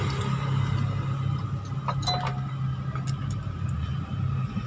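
Light metal clinks as the cylinder head of an old Honda Supra engine is worked off its studs, in two small clusters about two seconds and three and a half seconds in, over a steady low hum.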